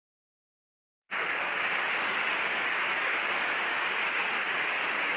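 Silence, then a steady radio-like hiss cuts in abruptly about a second in and holds at an even level: the background noise of a live broadcast audio feed.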